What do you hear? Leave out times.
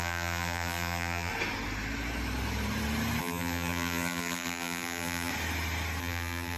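Iveco side-loader garbage truck's diesel engine pulling away and driving past.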